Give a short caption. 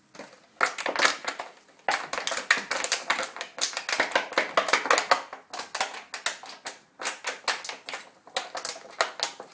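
Month-old bully-breed puppies scampering and scuffling on crinkly puppy pads: dense, irregular runs of quick taps and scratches from paws and claws, with short lulls.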